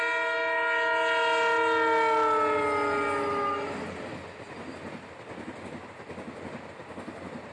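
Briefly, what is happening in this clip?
Indian diesel locomotive sounding a long horn blast as it passes.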